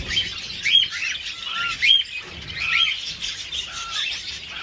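Young cockatiels chirping: a string of short whistled chirps that rise and fall, one or two a second, some higher and some lower in pitch.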